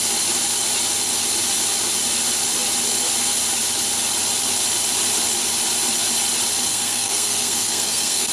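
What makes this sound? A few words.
lathe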